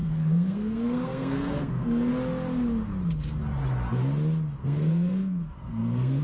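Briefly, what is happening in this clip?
Mercedes C280 (W202) engine, exhaust open from the catalytic converter back, heard from inside the stripped cabin, its revs repeatedly climbing and dropping with short stretches held steady.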